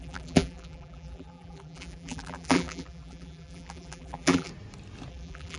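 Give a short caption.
Scissors cutting through packing tape and cardboard on a shipping box.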